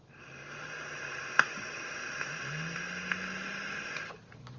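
A long draw of about four seconds on a dotMod dotAIO vape fired at 35 watts: air hissing and faintly whistling through the airflow while the coil fires, with a couple of small crackles. A quieter low hum follows near the end.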